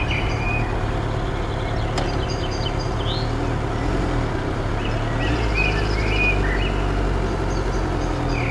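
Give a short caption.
A motorcycle engine running with a steady low rumble, while small birds chirp on and off throughout.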